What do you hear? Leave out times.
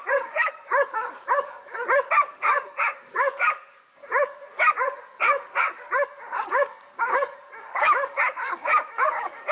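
Several hunting hounds baying and barking without pause at a wild boar they are holding at bay.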